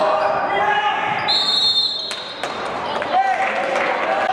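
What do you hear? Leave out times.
Basketball game sounds in a large echoing gymnasium: a basketball dribbled and bouncing on the hardwood court, with players and spectators calling out.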